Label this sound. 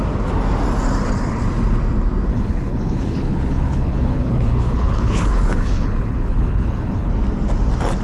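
ambient noise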